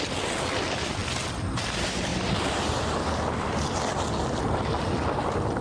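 Wind rushing and buffeting the microphone in a steady loud roar, with tent fabric rustling as it is lifted and unfolded.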